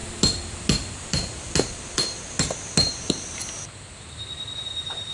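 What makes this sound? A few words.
hammer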